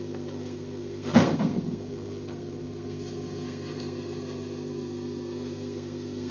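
Low steady electrical hum, with a single sharp knock about a second in that rattles briefly and dies away within half a second.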